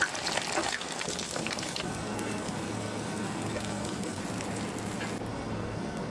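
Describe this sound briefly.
Egg sheets frying on a hot flat-top griddle, sizzling steadily.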